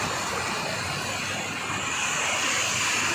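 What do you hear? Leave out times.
Sea surf breaking and washing over a rocky shoreline: a steady rush of waves with no distinct pauses.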